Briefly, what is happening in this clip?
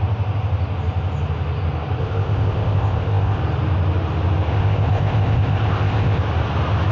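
Diesel locomotive hauling a passenger train on the State Railway of Thailand, approaching with a steady low engine drone that grows steadily louder.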